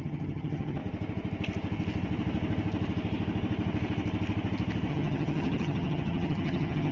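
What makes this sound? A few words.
boat engine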